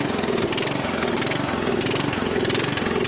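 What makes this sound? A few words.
lawn tractor engine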